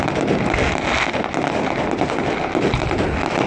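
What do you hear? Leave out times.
Fireworks show: aerial shells bursting in a dense run of sharp pops and crackles.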